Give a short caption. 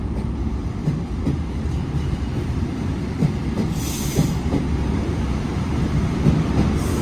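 A pair of Class 43 HST diesel power cars hauling a measurement train through a station.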